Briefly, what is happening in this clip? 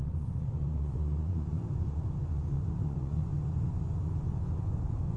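2006 Ducati Monster 620's air-cooled L-twin engine running at a steady cruising speed, with a deep rumble of wind and road noise, inside a road tunnel.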